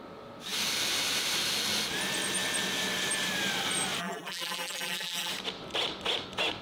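Cordless drill driving wood screws into a timber ridge-capping piece. It runs steadily for about four seconds, then again briefly, then in several short trigger bursts near the end as the screw is seated.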